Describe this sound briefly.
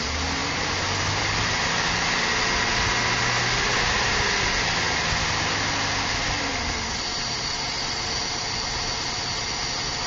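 Chevrolet Silverado pickup's engine cold-started in winter, heard from the open engine bay.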